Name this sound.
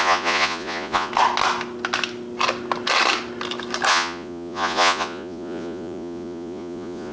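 screws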